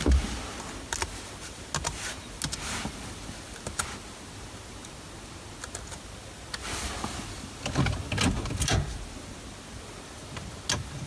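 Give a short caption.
Irregular clicks and knocks of hands handling equipment.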